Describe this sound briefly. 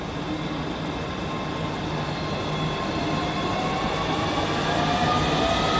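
JR Kyushu 815 series electric multiple unit pulling away, its motor whine rising in pitch as it gains speed over a steady hum and wheel rumble, growing louder throughout.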